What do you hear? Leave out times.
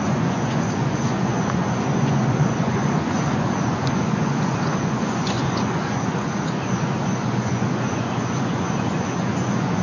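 An insect trilling: a steady, high, finely pulsing note over a faint low background rumble, with a few faint clicks.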